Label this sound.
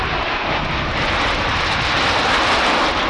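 jet aircraft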